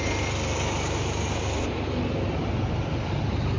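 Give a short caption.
Street traffic: London double-decker buses and other road vehicles running past, a steady low engine hum under road noise.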